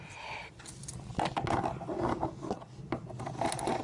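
Metal handcuffs clinking on the wearer's wrists as the hands move, with several sharp clicks spaced through the few seconds over light handling rustle.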